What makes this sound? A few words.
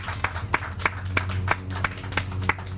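clapping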